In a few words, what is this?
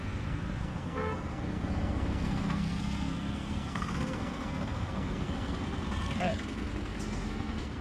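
road traffic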